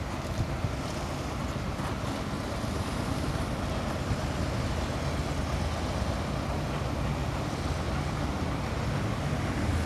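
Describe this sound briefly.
Steady low rumble of vehicles driving slowly past on a city street, among them cars towing parade floats, with wind buffeting the microphone.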